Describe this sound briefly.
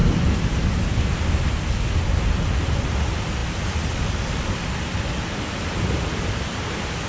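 Heavy rain pouring steadily in a thunderstorm.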